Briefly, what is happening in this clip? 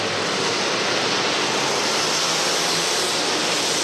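Several small pit bike engines racing together, a continuous dense engine buzz with pitches rising and falling as the riders rev through the turns, echoing in a large indoor arena.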